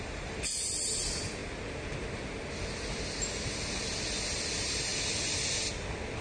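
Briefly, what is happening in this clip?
Passenger train coaches rolling past, a steady rumble of wheels on the rails, with two sudden bursts of hiss.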